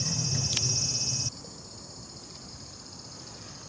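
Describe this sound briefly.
Pond-side chorus of insects buzzing high and steady, with low frog croaking under the first loud stretch.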